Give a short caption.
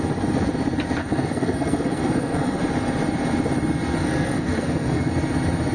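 Mi-8 helicopter heard from inside its cabin in flight: the twin turbine engines' steady whine over the heavy rotor noise.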